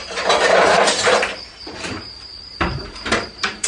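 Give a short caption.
Wooden shelf board being shifted on its concrete blocks.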